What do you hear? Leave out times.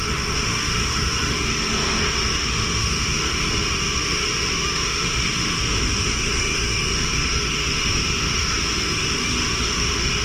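Steady outdoor night background: a constant low rumble with a faint high hum over it, unchanging, with no distinct event.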